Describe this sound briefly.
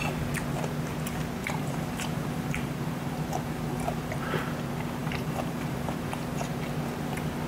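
A person chewing a mouthful of food with the mouth closed, close to a lapel microphone: faint, soft, irregular clicks and smacks.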